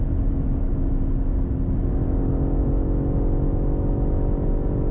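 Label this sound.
car engine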